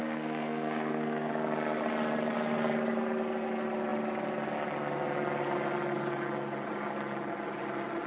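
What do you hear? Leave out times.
An aircraft passing over.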